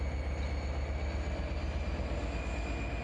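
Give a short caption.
A train running past at close range.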